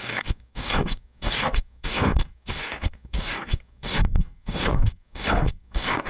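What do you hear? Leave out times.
Slime being pressed and poked, its trapped air pockets popping in sharp clicks and crackles.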